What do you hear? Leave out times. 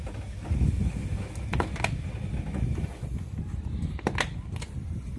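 Plastic clicks and low scraping, handling noise as the latches on an Electrolux condenser dryer's condenser unit are turned and the plastic condenser box is pulled out of its compartment. There are a few sharp clicks.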